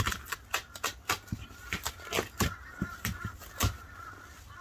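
Plastic packaging being pulled off a new lawn mower in its cardboard box, in a string of sharp, irregular crackles and snaps.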